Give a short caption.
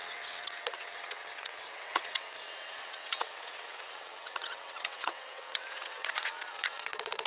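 Hand-tool work on a temporary power pole's electrical panel: scattered sharp clicks and metal taps, thin with no low end.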